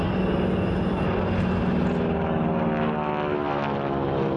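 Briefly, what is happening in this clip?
Boeing Stearman biplane's radial engine and propeller running hard through aerobatics, the engine note swinging up and down in pitch as the aircraft turns and passes overhead.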